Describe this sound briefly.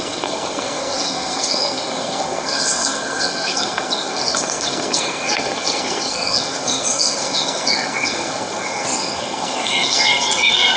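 Small birds chirping and calling faintly over a steady outdoor hiss.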